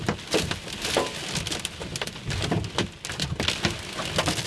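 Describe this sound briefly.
Hail and heavy rain hitting the car's roof and windshield, heard from inside the cabin: a dense, irregular clatter of sharp impacts over a steady rain hiss.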